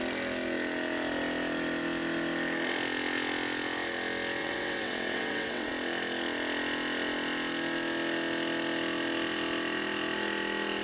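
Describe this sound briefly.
Pneumatic air hammer (air chisel) running steadily without pause, driving a copper ground rod into the ground through a 3/4-inch socket fitted over the rod's end.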